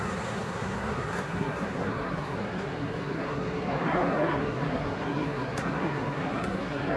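Antonov An-178 twin-turbofan transport aircraft in flight overhead: a steady rushing jet-engine noise that swells slightly about three and a half seconds in.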